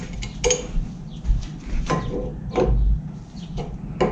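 Light metal clinks and scrapes as a wheel hub is worked onto the end of a go-kart's rear axle: a handful of separate clinks, some ringing briefly.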